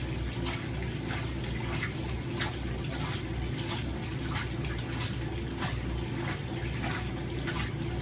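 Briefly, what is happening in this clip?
1976 Hoover 620 top-loading washing machine filling: water pours and splashes into the tub with a steady hiss, over a steady low hum from the machine.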